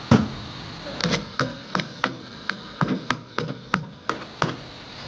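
Metal spoon knocking against the side of a metal wok while stirring thick mango jam: a string of about a dozen sharp clicks, roughly three a second, the first the loudest.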